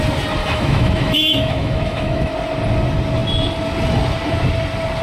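Riding in an open rickshaw: steady road and motor rumble with a steady whine, and one short vehicle horn toot about a second in.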